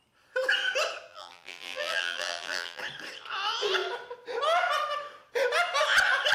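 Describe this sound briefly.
Two men laughing. It starts nearly quiet, turns into scattered short chuckles.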